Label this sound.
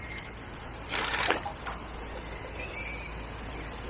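birds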